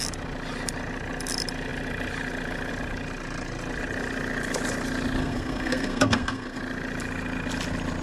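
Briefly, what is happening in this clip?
Boat's outboard motor idling steadily.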